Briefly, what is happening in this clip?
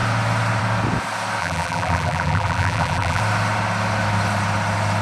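Heavy diesel engine of road-construction machinery running steadily, with a low drone.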